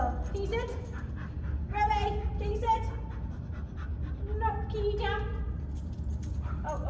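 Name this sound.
dog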